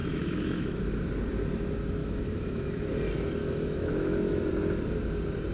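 Motorcycle engine running at road speed under heavy wind rush on the mounted camera's microphone, the engine note rising slightly around the middle.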